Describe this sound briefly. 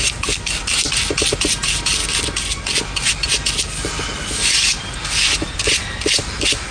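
Small paintbrush stroking and dabbing copper paint onto a turned wooden vase.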